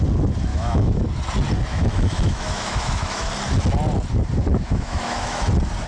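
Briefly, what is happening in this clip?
Ride noise inside a moving vehicle: steady engine and road rumble with gusty wind buffeting the microphone, and brief indistinct voices now and then.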